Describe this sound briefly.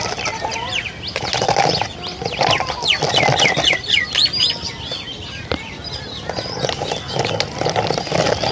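Small homemade two-wheeled RC toy car running over rough concrete: a rapid rattling buzz from its little motor and plastic lid wheels that comes and goes as it drives, with a few sharp knocks as it bumps and tips.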